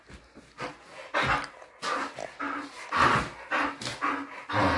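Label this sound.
dog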